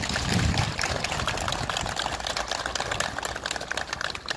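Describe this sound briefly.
Applause.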